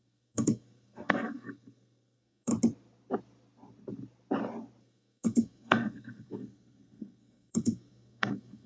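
Clicking at a computer while moving through on-screen menus: short sharp clicks in small clusters every second or so, over a steady low hum.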